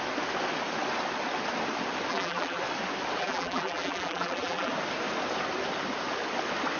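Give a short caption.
A small stream cascading over rocks into a pool: a steady, unbroken rush and splash of falling water.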